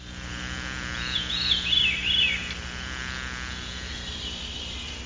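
Meadow ambience fading in from silence: a bird sings a short warbling phrase of high notes about a second in, over a steady insect buzz.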